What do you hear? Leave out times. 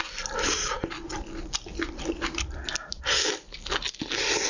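Close-miked wet chewing and slurping of beef rib doenjang stew: irregular squelching mouth sounds as broth and tender rib meat are eaten and meat is gnawed off the bone.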